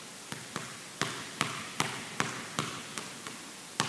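Basketball dribbled low and steadily on a hardwood gym floor, about two and a half bounces a second, each bounce followed by a short echo off the hall.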